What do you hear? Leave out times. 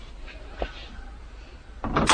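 Laundry being stuffed by hand into a front-loading tumble dryer's drum.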